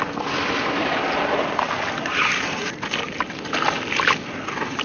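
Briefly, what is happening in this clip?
Hands sloshing through a tub of muddy water and squeezing a soaked sand chunk so it crumbles, with wet splashing and gritty crunching throughout and a few louder splashes.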